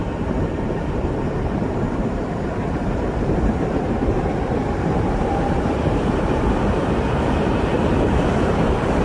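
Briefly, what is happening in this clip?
Steady wind rush over the microphone with road and tyre noise from a moving vehicle, and a faint whine that rises and falls in pitch now and then.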